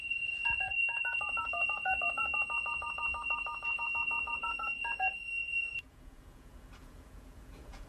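A smoke alarm sounds one continuous high-pitched tone while a telecare alarm telephone dials out: a rapid run of telephone keypad tones for about four seconds. Both stop abruptly about five and a half seconds in, leaving quiet room tone with a few faint clicks.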